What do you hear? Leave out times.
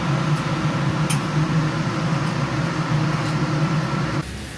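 Steady, loud drone of a kitchen exhaust hood fan over a charcoal eel grill.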